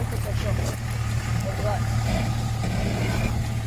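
Range Rover P38's engine running steadily at low revs, a constant low hum with no revving, with faint voices over it.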